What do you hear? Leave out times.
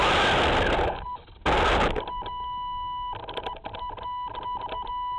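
Electric RC car heard from its own chassis while driving: loud, coarse drivetrain noise from the motor, gears and tyres. The noise breaks off several times as the car stalls and bumps through long grass.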